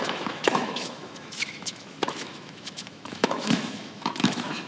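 Tennis point on a hard court: a serve and a quick exchange of sharp racquet-on-ball strikes and ball bounces, with players' footsteps between them.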